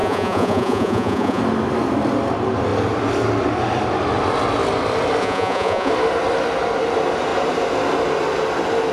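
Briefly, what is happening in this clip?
A field of dirt-track race cars running at speed around the oval, several engines at high revs at once.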